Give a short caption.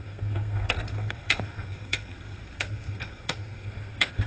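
Boat engine running with a steady low hum, overlaid by about ten light, sharp clicks and ticks at uneven intervals.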